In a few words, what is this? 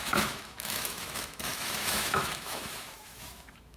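plastic bag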